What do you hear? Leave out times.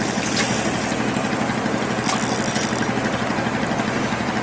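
A steady mechanical hum like an idling engine, unchanging throughout.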